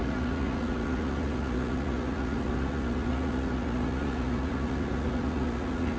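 Aquarium pump running: a steady electrical hum with an even hiss underneath, unchanging throughout.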